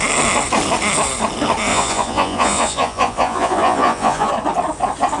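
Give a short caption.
A flock of chickens clucking continuously in rapid overlapping chatter.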